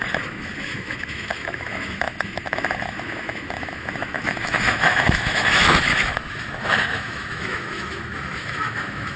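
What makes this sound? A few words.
freight train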